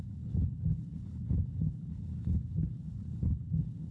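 Human heartbeat: steady lub-dub pairs of low thumps, about one beat a second, over a steady low hum.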